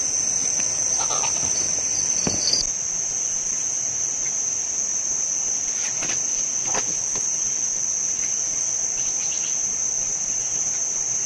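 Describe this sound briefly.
Insects droning steadily at a high pitch, with a few faint ticks.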